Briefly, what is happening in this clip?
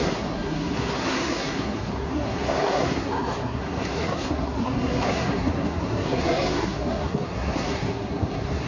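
Intermodal freight train's container cars rolling past close by.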